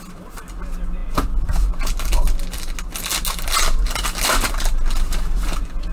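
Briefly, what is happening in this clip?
A foil trading-card pack being torn open by gloved hands: the wrapper crinkles and rustles.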